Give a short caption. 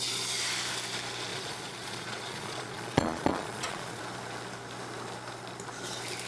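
Beaten eggs sizzling in a hot nonstick frying pan on an induction cooktop.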